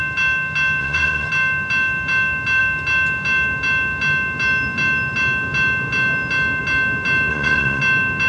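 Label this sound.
crossing bell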